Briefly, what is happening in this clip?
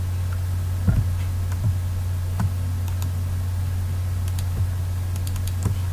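Computer keyboard keys and mouse buttons clicking at irregular intervals, over a steady low hum.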